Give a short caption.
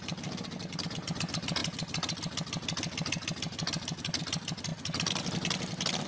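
A V-twin bobber motorcycle with wrapped exhaust pipes running loud, revved up a few times.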